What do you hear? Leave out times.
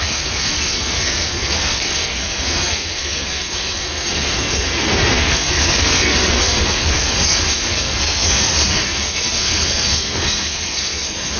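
Covered hopper cars of a BNSF grain train rolling past: a steady rumble and hiss of steel wheels on the rails.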